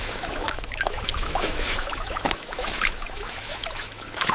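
Small waves of lake water lapping and splashing against shore rocks, with wind rumbling on the microphone.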